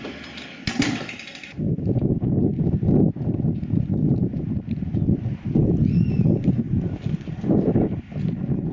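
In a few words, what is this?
door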